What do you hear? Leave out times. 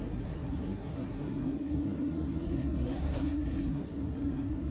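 Interior sound of a Wright StreetLite single-decker bus on the move: a steady running whine over a low rumble.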